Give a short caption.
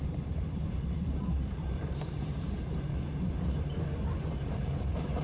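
DR1AM diesel multiple unit under way, heard from inside the carriage: a steady low rumble of engine and wheels on the rails, with a few faint clicks from the track.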